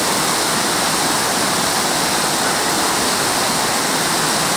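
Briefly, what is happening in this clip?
Steady rush of small sea waves washing over a rocky shore.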